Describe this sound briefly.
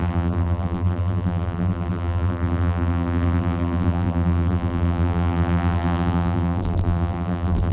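Car engine idling at a red light while other cars pass with swelling road noise.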